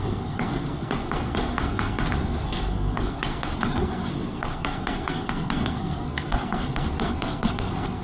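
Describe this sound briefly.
Chalk writing on a chalkboard: a run of short, sharp taps and scratches as letters and lines are drawn.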